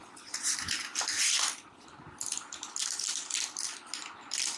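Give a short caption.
A metal spoon scooping baking powder from its container: dry scraping and rustling in short bursts.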